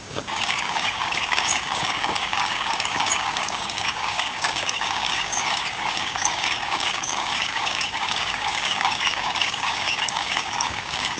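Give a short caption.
Billy can boiling hard on the campfire.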